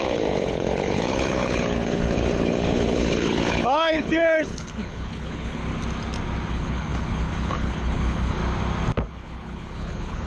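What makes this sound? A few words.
chainsaw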